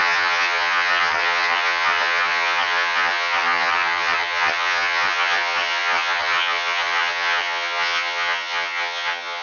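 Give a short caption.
Audience applauding.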